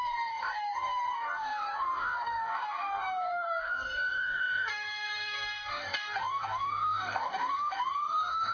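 Several U.S. Forest Service emergency-vehicle sirens sounding at once, overlapping wails sliding down and up in pitch. A horn blast of about a second comes about four and a half seconds in, followed by a run of short yelps before a wail rises again near the end.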